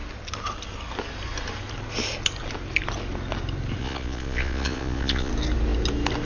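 Chewing and biting of tré trộn, a crunchy Bình Định cured-pork salad, with scattered small clicks over a steady low hum.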